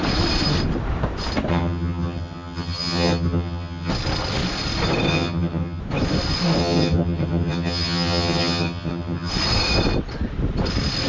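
A sailboat's line being hauled in with repeated pulls around a cockpit winch, the winch drum's pawls whirring through each pull. About eight pulls come a second or so apart, over a steady low rumble of wind and sea.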